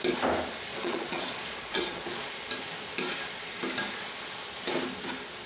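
Ground pork sizzling in a metal wok while a metal slotted spoon stirs it. The spoon scrapes and clinks against the pan over and over, about twice a second.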